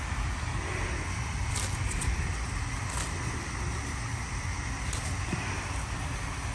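Steady low outdoor background rumble, with three light clicks about one and a half, three, and five seconds in.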